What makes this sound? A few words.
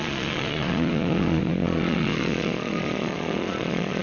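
motorcycle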